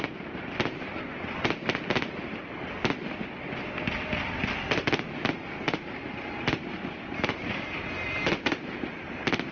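Low-altitude fireworks going off in a rapid, irregular volley of sharp reports that echo between the city buildings.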